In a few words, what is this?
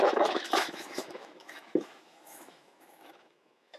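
candy wrapper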